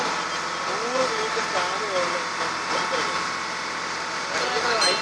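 A boat's engine running steadily without a break, with people's voices heard intermittently over it.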